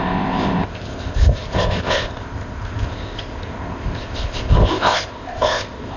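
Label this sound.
cleaver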